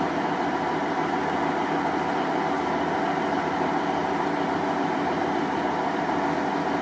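ScotRail diesel multiple unit standing at the platform, its underfloor diesel engines idling steadily.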